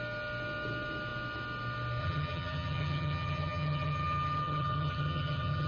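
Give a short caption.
Doosan DNM 5700 vertical machining center's spindle turning a half-inch end mill at 8000 RPM through a light finishing contour pass under flood coolant.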